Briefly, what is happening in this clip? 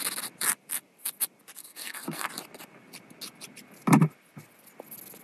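Nail file scraping across a fingernail in quick strokes, prepping the natural nail.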